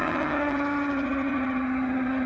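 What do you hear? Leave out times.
Yamaha R6 inline-four engine at racing revs, heard from on board the bike, its pitch climbing as it accelerates and falling as it slows for corners, several times over.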